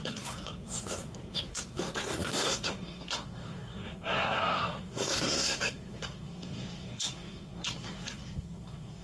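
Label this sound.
chewing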